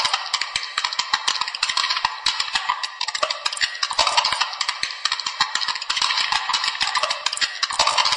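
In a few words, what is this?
clicking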